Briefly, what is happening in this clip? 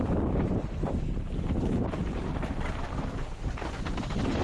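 Wind buffeting a helmet-mounted camera's microphone while riding a mountain bike down a dirt forest trail, mixed with tyre rumble and short rattling knocks from the bike over the bumps.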